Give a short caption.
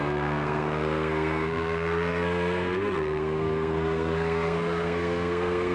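Suzuki Raider R150 Fi motorcycle's single-cylinder engine pulling hard at full throttle, its pitch climbing with a brief break at each gear change.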